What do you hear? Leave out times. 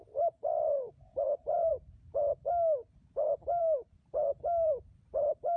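Spotted dove cooing, the lure call of a decoy bird.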